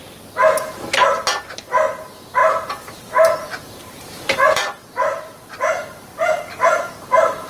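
A dog barking over and over, roughly one to two barks a second, starting just under a second in. A couple of sharp clicks come between the barks.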